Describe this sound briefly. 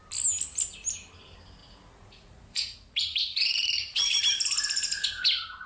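Orange-headed thrush singing in repeated loud bursts of varied phrases: sweeping whistles mixed with quick high chattering notes and lower warbles, broken by short pauses.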